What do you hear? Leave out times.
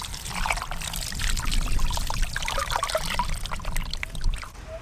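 Water poured from a plastic jug over a whole raw chicken being rinsed by hand, splashing down into a plastic basin.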